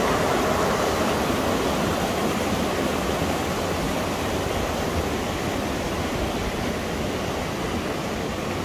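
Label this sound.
stream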